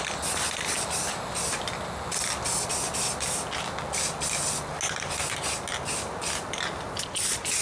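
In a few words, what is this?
spray paint can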